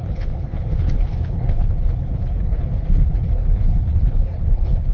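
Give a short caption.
Car driving along a country road, heard from inside the cabin: a steady low rumble of road and engine noise.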